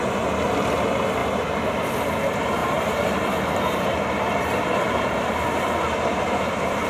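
Self-propelled combine harvester working a field, its engine and threshing mechanism running with a steady drone as it throws out straw.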